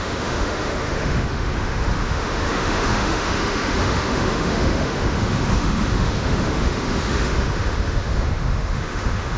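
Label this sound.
ocean waves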